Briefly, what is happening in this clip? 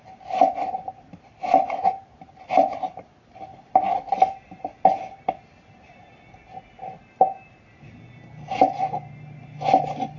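Kitchen knife slicing a peeled raw potato into fry strips on a plastic cutting board.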